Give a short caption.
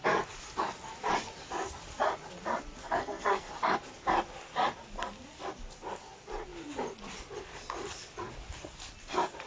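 A Landseer dog breathing hard as it tugs on a rope toy, amid many irregular short scrapes and knocks.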